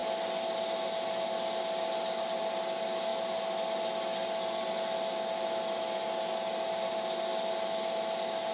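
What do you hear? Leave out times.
Film projector running: a steady mechanical whir with a constant hum over hiss.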